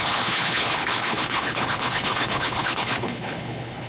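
A tissue wet with isopropyl alcohol scrubbed quickly back and forth over a circuit board, cleaning the pads after desoldering; the rapid, even rubbing stops about three seconds in.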